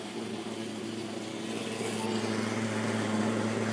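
Steady engine drone of a mosquito fogging machine spraying insecticide against dengue mosquitoes, growing gradually louder.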